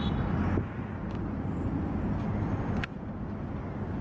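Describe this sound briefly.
TEP70BS diesel passenger locomotive approaching with its train.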